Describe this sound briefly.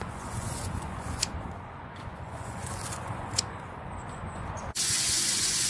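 Split mackerel frying in a pan.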